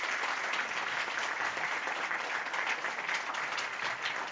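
Audience applauding, a steady, dense clapping at the end of a presentation.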